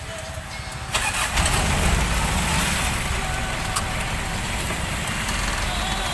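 The van's engine picking up to a loud, steady low rumble about one and a half seconds in, just after a single click, as the van sets off.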